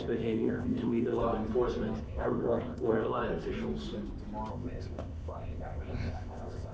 neoscenes: Gate 47, Sky Harbor Airport